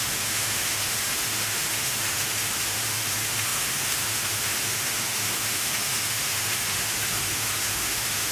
Rue du Moulin, Lugy, France - Moulin de Lugy - extérieur
Moulin de Lugy - côte d'Opale
Roue hydraulique
Ambiance extérieure